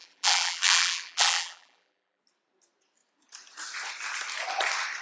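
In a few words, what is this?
cymbals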